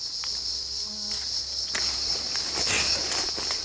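Steady high-pitched chorus of insects, with a few faint ticks and one sharp snap about three seconds in.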